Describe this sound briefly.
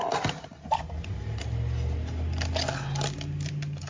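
Cardboard trading-card hanger box being opened by hand, with scattered sharp clicks and tears.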